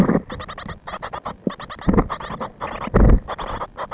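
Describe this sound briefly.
Great tit nestlings in a nest box begging with a dense, high, raspy chatter through the box camera's microphone, starting after a quiet opening. Dull thumps from the chicks moving against the box come through.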